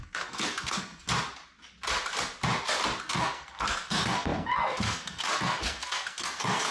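Nerf blasters firing foam darts during a play fight: an irregular run of sharp pops and taps. The pops are sparse at first and come thick and fast from about one and a half seconds in.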